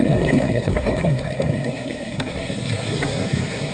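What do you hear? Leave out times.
Underwater noise picked up through a camera's housing.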